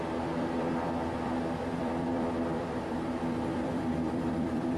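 Twin Pratt & Whitney Canada PT6A-65AR turboprop engines of a Shorts 360 running on the ground with the propellers near 1,000 RPM, heard inside the cockpit: a steady drone with several even humming tones.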